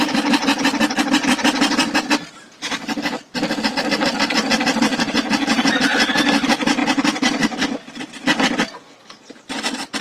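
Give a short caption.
Small scroll saw's reciprocating blade cutting thin PVC sheet with a rapid, buzzing rasp. It runs in stretches, stopping briefly several times as the piece is fed through.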